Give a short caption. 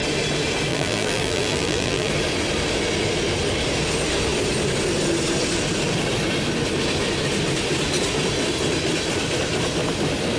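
Freight train of open-top coal hopper cars rolling past close by at a steady speed: steel wheels rumbling and rattling on the rails, loud and unbroken.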